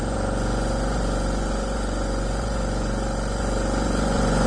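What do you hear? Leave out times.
AEG air compressor's electric motor and pump running steadily under load.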